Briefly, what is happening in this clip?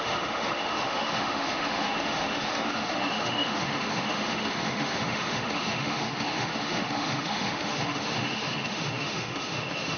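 Barbed wire making machine running steadily: gears, shafts and the twisting head clatter in a fast, even rhythm over a steady high whine as wire is fed and twisted.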